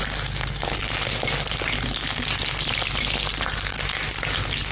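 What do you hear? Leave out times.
Whole peeled boiled eggs frying in hot oil in a wok: a steady sizzle, dotted with many small crackling pops of spattering oil.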